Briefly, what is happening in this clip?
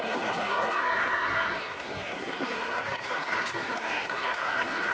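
A dense street crowd's voices, many people calling out and shouting at once, with high-pitched voices standing out over a steady crowd din.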